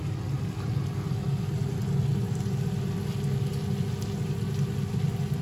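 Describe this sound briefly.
Chicken curry frying in a pan on the stove: faint sizzling and crackling over a steady low rumble.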